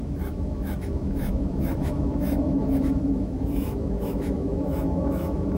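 Pencil scratching on textured cold-press watercolour paper in a string of short, quick strokes, faint but clear.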